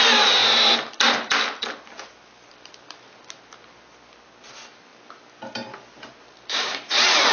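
Cordless drill driving screws through the corner holes of a steel bench clamp plate into a plywood workbench top. Two runs of motor whine, each about a second or so long, pitch falling slightly as the screw draws in: one at the start and one near the end, with light clicks between.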